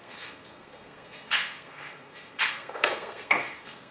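Four short, sharp breaths through the nose from people holding a mouthful of sriracha hot sauce with their lips closed, the first about one and a half seconds in and three close together near the end; they come from the burn of the chilli sauce.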